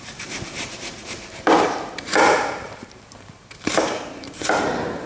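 Chef's knife chopping an onion on a wooden cutting board: four separate strokes, in two pairs about two seconds apart.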